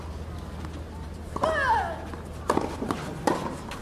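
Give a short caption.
A tennis rally on a clay court.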